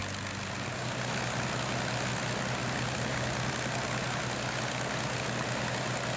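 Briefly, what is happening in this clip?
P-51D Mustang's Packard Merlin V-12 engine running at idle with the propeller turning.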